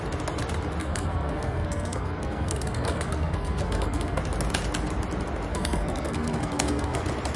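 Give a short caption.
Fast typing on a MacBook Air laptop keyboard: a dense, uneven patter of light key clicks, over a steady low background hum.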